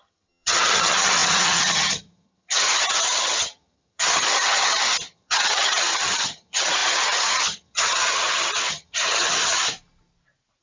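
Gravity-feed spray gun spraying finish in seven hissing bursts of about a second each, one after another, then one short burst near the end.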